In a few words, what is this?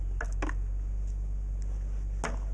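acorns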